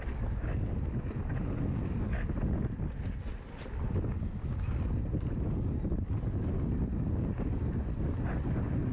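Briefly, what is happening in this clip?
Wind buffeting an action camera's microphone during a mountain bike ride, over a steady rumble of tyres on a dirt trail, with scattered clicks and rattles from the bike.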